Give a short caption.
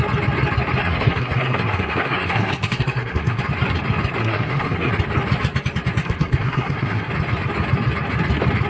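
Outrigger boat's engine running steadily under way, a continuous fast low chugging.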